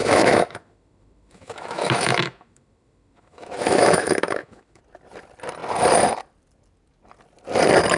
Sound effects > Objects / House appliances
Moving a nail box Recorded with Zoom H2n , edited with RX